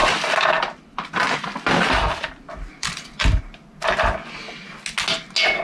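A plastic bag of broccoli florets crinkles as it is tipped out. Then come several sharp cracks and knocks as the florets are snapped apart by hand and set down on a wooden cutting board.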